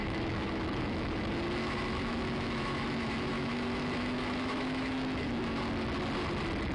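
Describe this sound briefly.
Midwest Modified dirt-track race car's V8 engine at racing speed, heard loud from inside the car.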